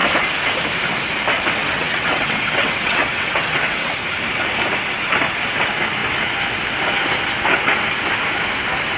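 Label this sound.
steam locomotive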